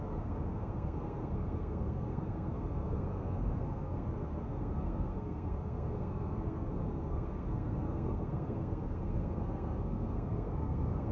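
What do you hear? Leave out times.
Car driving at highway speed: a steady low rumble of road and tyre noise.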